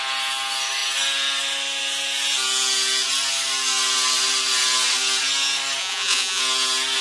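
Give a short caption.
A few sharp clicks.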